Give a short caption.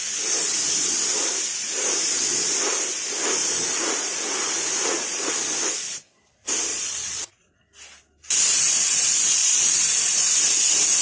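Compressed-air paint spray gun hissing as it lays a coat of paint on a helmet shell.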